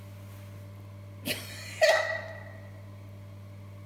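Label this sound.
cough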